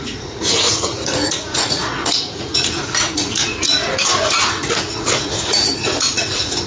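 Close-up eating sounds: crunchy bites and chewing of a raw vegetable, with a metal spoon clinking and scraping against a glass rice bowl, heard as many short, irregular clicks.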